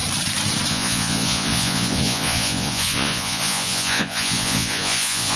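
Wind buffeting the camera microphone: a steady rush of noise.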